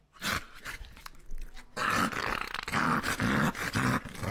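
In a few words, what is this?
dog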